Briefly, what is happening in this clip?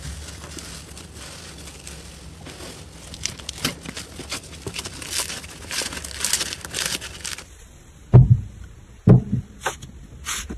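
Hands poking and squeezing thick slime.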